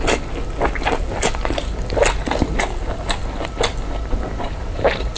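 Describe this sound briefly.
A person biting into crisp fried flatbread and chewing, a close run of crunches and clicks.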